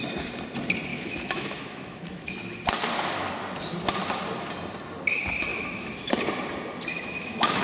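Badminton rally: the shuttlecock is struck back and forth with rackets, a sharp hit roughly every second, about six in all. Short high squeaks, typical of court shoes on the floor, come between and with the hits.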